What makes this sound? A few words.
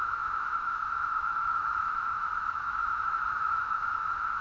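cicadas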